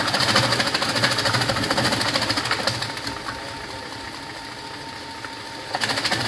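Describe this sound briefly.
Ginger slicing machine running and slicing fresh ginger fed into its hopper. Several stretches of loud, rapid clattering cutting alternate with quieter stretches where only the machine's steady hum is left.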